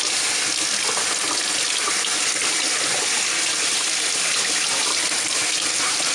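Water running steadily from a sink faucet, the stream splashing onto a wet puppy's fur and into the sink, with small scattered splashes and drips.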